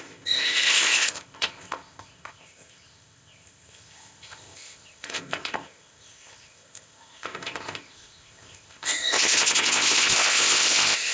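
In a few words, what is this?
impact driver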